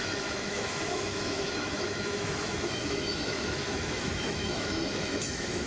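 Loaded coal hopper wagons rolling past at close range: a loud, steady roar of steel wheels on rail, with a few faint high tones over it.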